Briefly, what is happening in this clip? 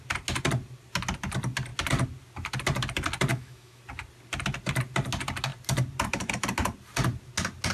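Two-handed typing on a Razer DeathStalker gaming keyboard with low-profile chiclet membrane keys: a dense run of key clacks in bursts, with brief pauses a few times. The keys are not that loud compared to a mechanical keyboard. A low steady hum runs underneath.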